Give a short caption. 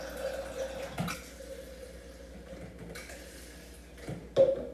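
Coffee pumped from an airpot flask running into a blender jar.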